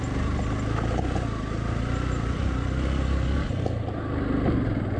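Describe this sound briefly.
Motorcycle engine running as the bike is ridden over a rough off-road track.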